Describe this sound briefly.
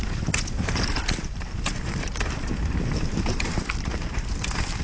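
Mountain bike riding fast down a dirt forest trail: a heavy rumble of wind on the camera microphone, with continual rattles and knocks from the bike and tyres over the rough ground.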